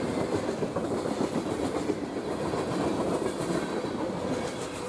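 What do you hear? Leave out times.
Freight cars of a long mixed manifest freight train rolling steadily past: a continuous loud rush of wheel-on-rail noise.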